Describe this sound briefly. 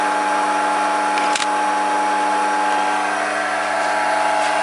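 Homemade lathe running steadily, its electric motor driving the spindle and stepped pulley through a belt: a continuous hum with several steady tones.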